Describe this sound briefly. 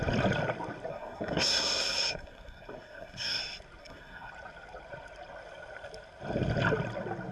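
Scuba diver breathing through a regulator, heard underwater through the camera housing.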